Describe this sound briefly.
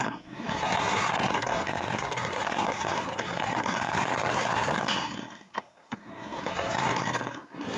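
Remote-control toy car's motor and gears whirring with its tyres rolling on a hard floor, heard close up from on board.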